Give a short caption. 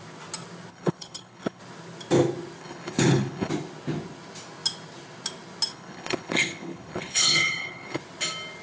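Kitchen utensils clinking against plates and a pan.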